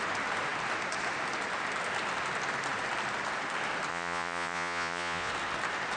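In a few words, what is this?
applause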